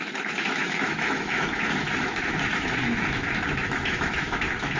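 Small audience applauding, starting abruptly as the winner's hand is raised and holding steady.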